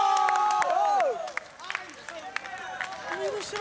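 A group of young men shouting: a loud drawn-out yell that falls away after about a second, then scattered shorter shouts and calls with a few sharp clicks.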